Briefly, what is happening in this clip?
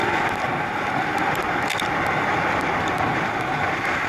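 Thundercat inflatable racing boat's outboard engine running steadily at speed, under the rush of water and spray along the hull, with a few sharp knocks.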